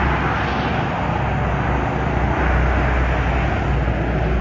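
Steady low rumble with an even noisy hiss over it: outdoor background noise, with no single event standing out.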